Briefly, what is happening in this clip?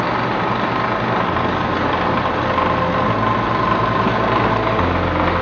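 Running lab equipment at a rotary evaporator station makes a steady mechanical hum and whir. A low drone under it changes pitch in steps a few times.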